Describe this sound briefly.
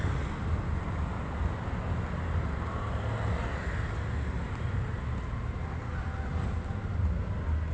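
City street traffic: cars and motorcycles running past in a steady low rumble.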